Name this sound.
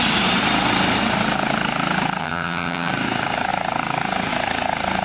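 helicopter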